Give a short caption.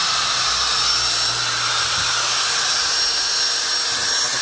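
Used corded electric angle grinder switched on without load.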